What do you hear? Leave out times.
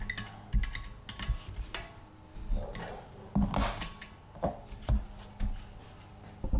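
Metal clinks, clicks and knocks of Shimano XT cassette sprockets being fitted onto a bike wheel's hub and worked on with a tool. The sounds come irregularly.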